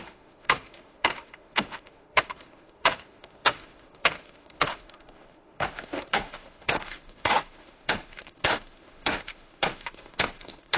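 Metal snow shovel chopping and scraping packed snow off a wooden platform, about two sharp strikes a second.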